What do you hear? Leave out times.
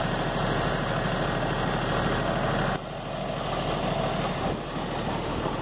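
A John Deere tractor engine runs steadily while pulling a Redlands SBA 330 mini round baler as it gathers straw.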